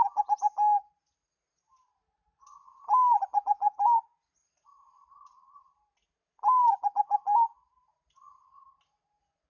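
Zebra dove (perkutut), a local and Bangkok crossbred bird, cooing three times. Each phrase opens with a longer note that rises and falls, then runs into a quick string of about five short clipped coos. Softer, quieter coos come between the phrases.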